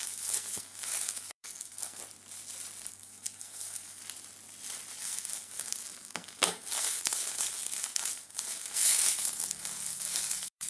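Clear plastic parcel packaging crinkling and rustling as it is handled and worked open by hand.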